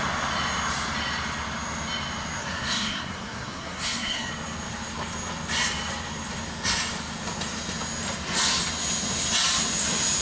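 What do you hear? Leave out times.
Steam locomotive whistle on a 2-6-0 excursion engine blowing a long blast, a short one.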